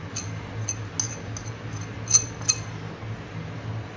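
Light, sharp clinks of a ceramic plate knocked against the rim of a bowl as ground spices are tapped off it: about a dozen scattered taps, the two loudest a little past halfway. A faint steady low hum runs underneath.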